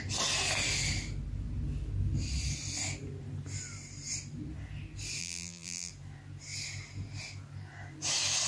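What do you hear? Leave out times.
A toddler with a pacifier in her mouth breathing through her nose.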